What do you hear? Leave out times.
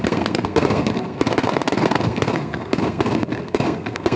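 Aerial fireworks.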